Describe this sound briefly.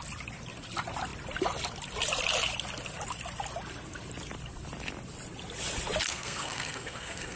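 Shallow seawater trickling and lapping among shore rocks, with a few sharp clicks.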